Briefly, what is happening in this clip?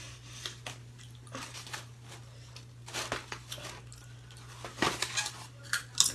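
Close-up chewing of crunchy spicy tortilla chips.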